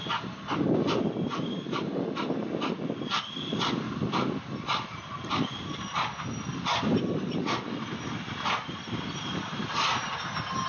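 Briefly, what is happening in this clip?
Norfolk and Western J-class steam locomotive passing close by with a rumble and a run of sharp clicks from wheels crossing rail joints.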